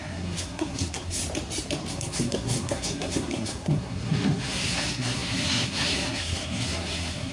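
A trigger spray bottle squirting in a quick run of short hisses, then a sharp knock about three and a half seconds in, then rubbing like a surface being wiped down.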